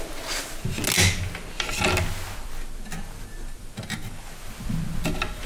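A few knocks and scrapes from a wooden aquatint resin-dust box as its flap is opened and the etching plate inside is handled. The sharpest knock comes about half a second in.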